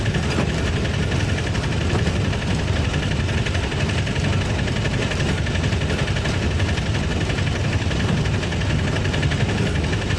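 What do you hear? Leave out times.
Auto-rickshaw engine running steadily as the three-wheeler drives along, heard from inside the cab.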